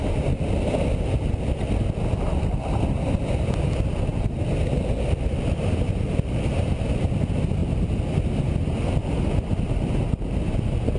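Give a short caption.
Steady roar of a longboard's wheels rolling fast down asphalt, mixed with wind buffeting the microphone.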